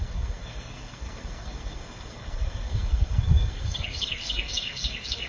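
A bird calling in a quick series of about seven descending chirps, roughly three a second, starting about three and a half seconds in, over a low rumble like wind or running water.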